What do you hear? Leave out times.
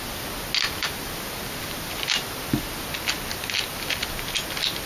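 Irregular clicks and taps of hard 3D-printed plastic puzzle pieces being pushed and twisted into a loosened twisty-puzzle core by hand, with a few louder knocks.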